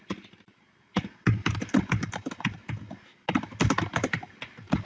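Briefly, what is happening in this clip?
Typing on a computer keyboard: quick runs of key clicks in short bursts.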